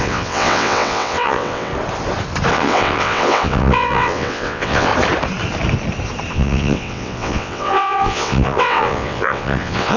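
Mountain bike splashing through shallow water onto a paddle board and rolling over rough grass, a continuous rough noise, with a few short shouted exclamations near the start and about three and a half and seven and a half seconds in.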